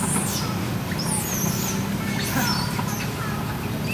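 Short high-pitched squeaky animal calls, gliding up and down in pitch, in three groups: near the start, about one and a half seconds in, and about two and a half seconds in. A steady low hum runs underneath.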